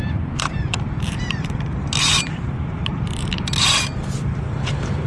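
Handling of a fishing rod and spinning reel: a few short scrapes and rubs, with two slightly longer zipping sounds about two and three and a half seconds in, over a steady low rumble.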